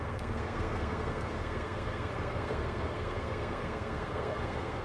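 A tow truck's engine running steadily with a low rumble, powering the winch that drags the flooded truck up the ramp on its cable.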